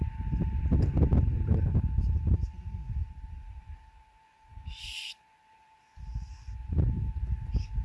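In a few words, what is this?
wind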